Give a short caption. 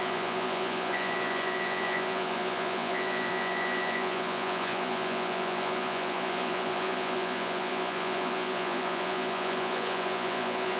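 Steady whirring hum of a kitchen appliance fan.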